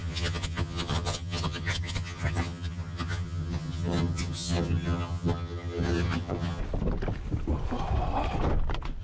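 Climbing into a truck cab: a run of clicks, knocks and rustles as the cab door is handled and he steps up inside, with the loudest knock near the end, fitting the cab door shutting.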